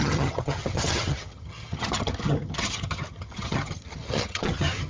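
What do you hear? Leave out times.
Irregular scuffs and knocks of hands and knees on cardboard as a child crawls about inside a cardboard box fort.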